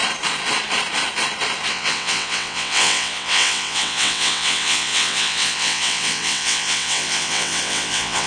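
Jeweller's blowtorch flame hissing steadily as it melts a one-gram piece of gold chain in a crucible, the hiss pulsing about three times a second. A low hum comes in near the end.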